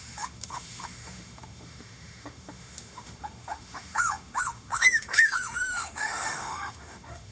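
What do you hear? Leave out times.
Newborn Small Münsterländer puppies, 12 days old, squeaking and whimpering in short clusters of high, wavering squeals, with quieter stretches between.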